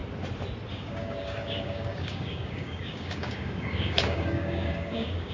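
Birds calling: a level call about a second long repeats about every three seconds over scattered short chirps. Rustling and a few sharp snaps come from luffa vine leaves being handled and picked, the loudest snap about three and a half seconds in.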